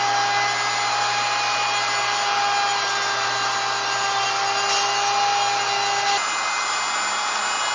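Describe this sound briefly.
Porter-Cable router with a large round-over bit running and cutting along the corners of a hickory axe handle, hogging off material.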